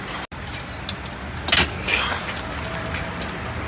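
Metal meat racks and hooks clinking and knocking against the brick tandoor, with a few light clicks and one loud clank about one and a half seconds in, over a steady low hum.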